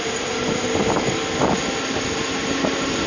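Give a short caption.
NS Sprinter (SGMm) electric multiple unit pulling away and accelerating, heard from its open window.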